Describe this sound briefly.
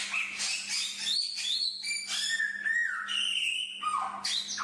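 Samyong songbird singing a continuous, rapid string of chirps, short up-and-down whistles and fast trills, with hardly a pause. A faint steady hum runs underneath.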